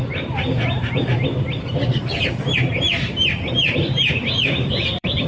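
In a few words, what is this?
bird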